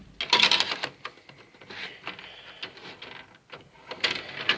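Plastic clicks and rattles of a DVD being handled and set into the open disc tray of an Xbox 360 console, with louder clusters of rattling shortly after the start and again near the end.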